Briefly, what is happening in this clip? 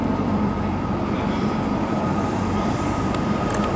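Hong Kong MTR M-Train, a Metro-Cammell electric multiple unit, passing through an underground station without stopping, heard through the platform screen doors.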